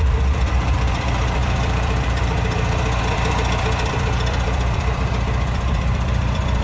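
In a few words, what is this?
car engine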